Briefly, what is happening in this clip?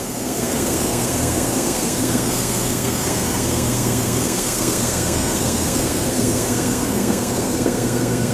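Steady drone of steel fabrication shop machinery, with a low hum and a high hiss.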